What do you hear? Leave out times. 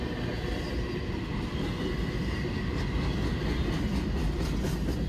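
A manifest freight train's cars rolling past close by: a steady loud rumble of wheels on rail with scattered clicks and a faint steady whine.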